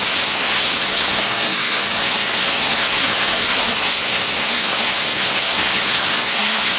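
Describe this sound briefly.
Rain falling steadily onto standing floodwater and wet pavement: a dense, even hiss of drops splashing on the water.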